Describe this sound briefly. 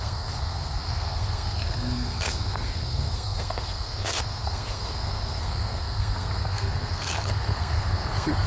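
Steady, high-pitched insect chorus, several buzzing bands held at an even level.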